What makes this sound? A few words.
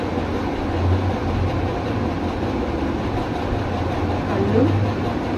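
fabric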